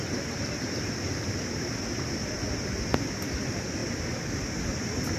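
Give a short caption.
Outdoor background noise.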